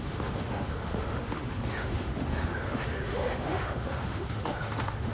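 Walking with a handheld phone: a steady rumble of wind and handling on the microphone, with footsteps on the pavement and faint voices in the background.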